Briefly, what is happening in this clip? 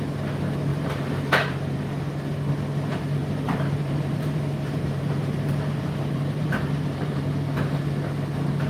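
Indesit IDC8T3 condenser tumble dryer running mid-cycle: a steady motor hum with the drum turning. Irregular light clicks and taps come through as the load tumbles.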